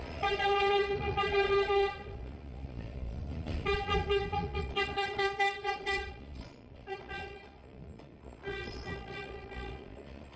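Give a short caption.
New York City subway train horn sounding several blasts of different lengths on one steady tone.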